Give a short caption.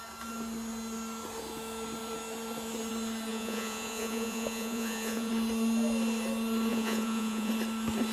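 Flea Market mini desktop vacuum cleaner, running on AAA batteries, with its small motor giving a steady hum at an even pitch.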